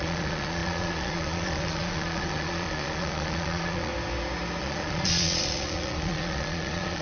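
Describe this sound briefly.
Tormach 1100MX CNC mill spindle running an end mill through a light side-milling finish pass around two posts under flood coolant.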